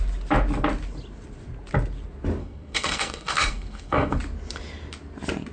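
A deck of oracle cards being shuffled by hand: an irregular run of flicks and slaps of card against card, loudest in a quick cluster around the middle.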